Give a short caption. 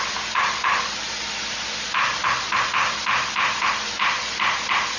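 Knife chopping garlic on a cutting board.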